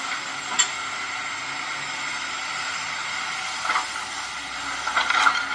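Excavator loading soil into a diesel dump truck, heard as a steady, thin hissing machine noise with a few brief knocks about half a second in and again near the end.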